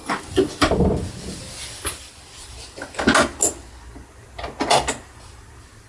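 Apartment front door closing with soft knocks about half a second in, then two pairs of sharp clicks from the door's lock, about a second and a half apart.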